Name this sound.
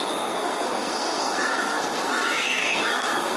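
crow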